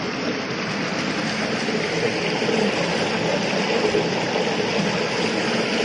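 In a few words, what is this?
stream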